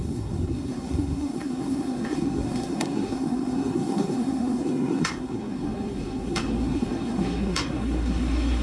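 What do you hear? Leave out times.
Metal spatula scraping and tapping on a large flat iron griddle as chow mein noodles and egg are stir-fried, with irregular sharp clinks over a steady frying noise.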